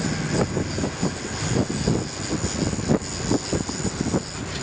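Wind buffeting the microphone in irregular, gusty low rumbles on an open boat.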